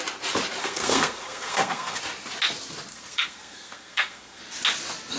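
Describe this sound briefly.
Wooden kendama clacking as the ball is caught on the cups and spike.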